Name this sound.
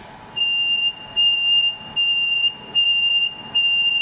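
buzzer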